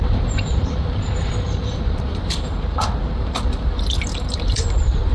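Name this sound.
drips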